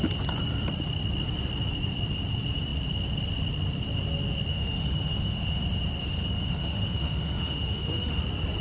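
Steady chorus of crickets, a continuous high trill that does not change, over a low steady rumble.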